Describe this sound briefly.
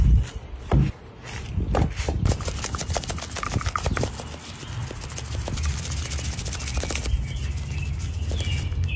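Dry rub sprinkled and rubbed by hand onto thick raw bone-in steaks, with scattered sharp taps.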